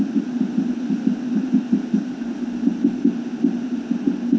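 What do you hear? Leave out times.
A woodpecker pecking hard into a tree trunk.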